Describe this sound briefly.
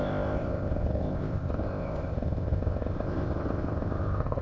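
Suzuki DR650SE single-cylinder four-stroke motorcycle engine running under way.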